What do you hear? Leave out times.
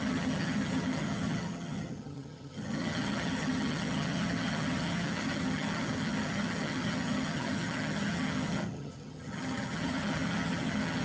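Skid-steer loader driving a trench-cutting attachment through asphalt: a loud, steady engine and grinding noise as the cutter chews a slot in the road surface.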